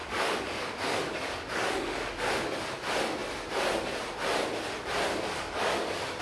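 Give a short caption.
A stiff brush scrubbing a rug in quick, even back-and-forth strokes.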